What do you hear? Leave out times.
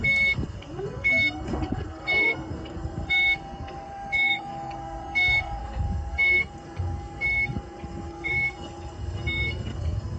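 JCB S1930E electric scissor lift raising its platform.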